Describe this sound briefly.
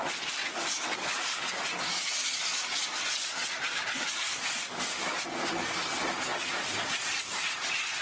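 Tornador air-powered cleaning gun spraying cleaning solution with compressed air: a loud, steady hiss with a fast rattle running through it.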